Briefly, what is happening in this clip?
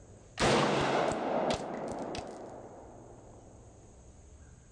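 Four rifle shots from an AR-15, each cracking out and rolling away in a long echo.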